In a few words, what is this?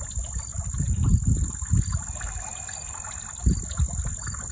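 turtle splashing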